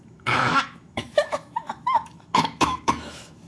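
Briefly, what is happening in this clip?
A woman coughing.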